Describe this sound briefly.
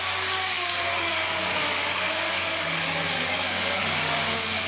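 Intermac Master Stone 4000 CNC stone-working machine running, its water-cooled spindle tool cutting into a stone slab: a loud, steady hiss of spray and grinding over several motor tones that shift a little in pitch.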